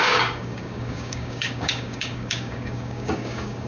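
A short rustling scrape at the start, then four light clicks about a third of a second apart, over a faint low hum.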